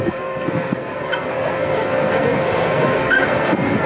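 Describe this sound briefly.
DR class 232 'Ludmilla' diesel locomotive rolling slowly past, its V16 diesel engine running steadily with a held whine over a low rumble.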